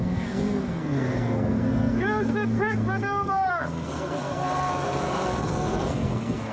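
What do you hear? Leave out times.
Ford Crown Victoria Police Interceptor's V8 engine being revved hard as the car is thrashed around a loose dirt field. The engine note climbs and drops over and over as the car accelerates and slides.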